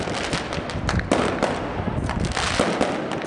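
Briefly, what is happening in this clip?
Aerial fireworks bursting overhead: a dense, unbroken run of loud bangs.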